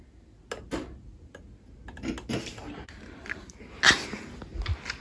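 A few light sharp clicks, two close together about half a second in and a louder one around three and a half seconds in, with faint handling noises in a quiet room.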